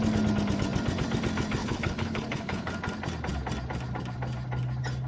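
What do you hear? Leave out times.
Yard-Man leaf vacuum and mulcher's small four-stroke engine running steadily now that it starts again after the stale gas was flushed out.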